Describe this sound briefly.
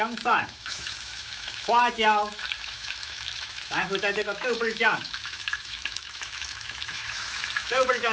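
Hot oil sizzling in a large iron wok with a small heap of minced food frying in it, a steady hiss. Short pitched sounds, like a voice, break in a few times over it.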